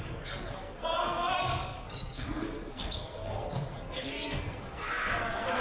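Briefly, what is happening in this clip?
Sounds of a basketball game in a large gym: a basketball bouncing on the hardwood court in repeated echoing knocks.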